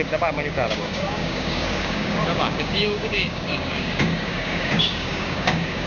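Crane truck's engine running steadily, with men's voices calling out and a few sharp metal knocks from the steel concrete mixers being handled on the flatbed.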